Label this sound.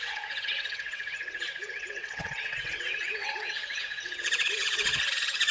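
birds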